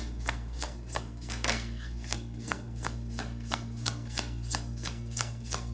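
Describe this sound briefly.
A deck of tarot cards being shuffled overhand between the hands.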